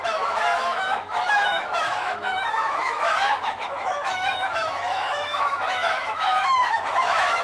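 A flock of Black Australorp chickens, mostly laying hens with a few roosters, calling over one another with no break.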